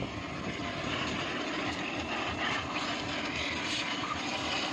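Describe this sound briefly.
Coin-operated car-wash vacuum running steadily as its nozzle sucks dirt from the car's floor carpet and footwell corners.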